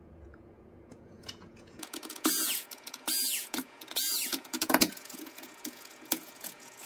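Cordless electric screwdriver whirring in three short bursts, each about half a second with a high motor whine, as it backs screws out of a robot vacuum's circuit board. Scattered clicks and taps follow as the plastic parts and board are handled.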